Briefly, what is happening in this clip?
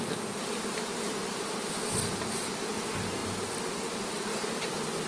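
Honeybees buzzing around opened hive boxes, a steady dense hum, with a few short knocks and clicks over it.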